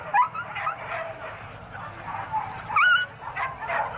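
Many hunting dogs barking and yelping at once, excited, with a loud rising yelp about two and a half seconds in and a quick run of high yips throughout.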